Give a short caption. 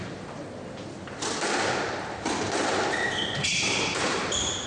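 Squash rally: the ball is struck by rackets and hits the court walls in a series of sharp thuds that echo around the court, mixed with short high squeaks of court shoes on the wooden floor.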